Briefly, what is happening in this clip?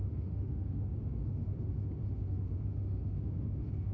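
Steady low roar of an Airbus A350-900's Rolls-Royce Trent XWB engines and rushing air, heard inside the cabin as the jet climbs out after takeoff.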